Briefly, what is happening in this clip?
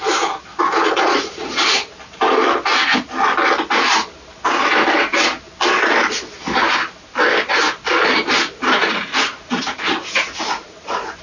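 Scissors cutting through grey paper in an irregular run of short snips, with the sheet rustling as it is turned.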